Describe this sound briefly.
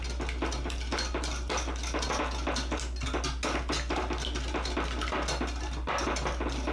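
Metal wire whisk beating an egg and cream mixture in a glass measuring cup: fast, continuous clicking of the wires against the glass.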